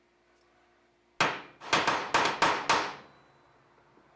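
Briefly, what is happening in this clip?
Small gunsmith's hammer striking a punch, a quick run of about six or seven sharp taps.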